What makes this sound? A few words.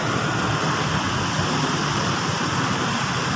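traffic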